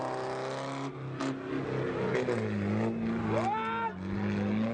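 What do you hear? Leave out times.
Off-road 4x4's engine revving hard, its pitch falling and climbing again several times as the vehicle churns through mud and dirt. Crowd voices and shouts are mixed in.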